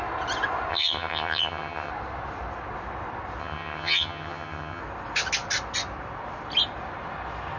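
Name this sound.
budgie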